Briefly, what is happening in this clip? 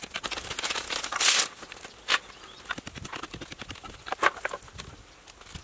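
Machete chopping at bamboo.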